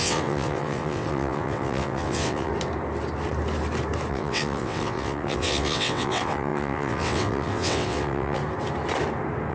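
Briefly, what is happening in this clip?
A small knife cutting along the midribs and stems of ti leaves.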